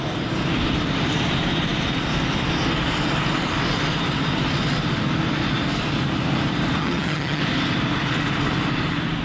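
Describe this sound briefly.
Claas Jaguar 940 forage harvester and a tractor pulling a silage trailer, running steadily together while chopping maize.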